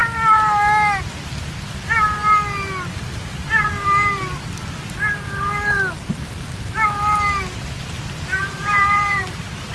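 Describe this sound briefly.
Calico domestic cat meowing again and again, each call drawn out and bending in pitch.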